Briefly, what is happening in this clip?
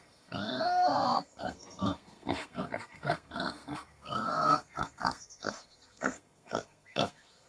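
Boar grunting.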